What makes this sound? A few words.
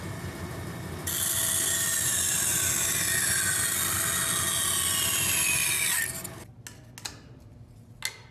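bandsaw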